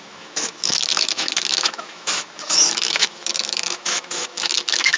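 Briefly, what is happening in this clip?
Aerosol spray-paint can spraying in a series of short hissing bursts with brief pauses, laying the first coat over a scratch on a car bumper.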